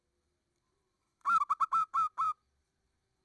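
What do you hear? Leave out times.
Zebra dove (perkutut) singing: two phrases of about six quick, clipped cooing notes each.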